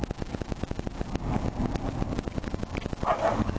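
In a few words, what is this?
dog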